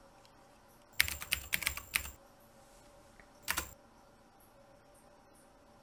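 Computer keyboard typing: a quick run of about six keystrokes, then a single key press about a second and a half later, like a command being entered.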